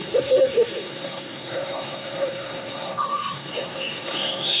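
Animal calls: three short, loud cooing notes about half a second in, then a few fainter, higher chirping calls later on, over a steady high background hiss.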